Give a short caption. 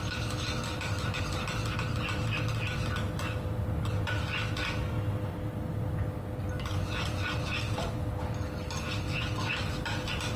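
Chopsticks stirring gelatin soaking in water in a small ceramic bowl, with many light, irregular clicks and scrapes against the bowl. A faint steady hum runs underneath.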